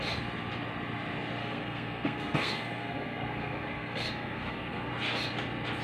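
Oxygen concentrator running with a steady mechanical hum, with a few soft knocks and rustles of handling over it.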